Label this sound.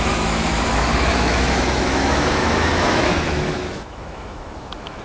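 level crossing bell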